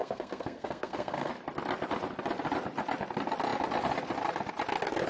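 Firecrackers going off in a dense, rapid crackle of overlapping pops, like a long string of crackers.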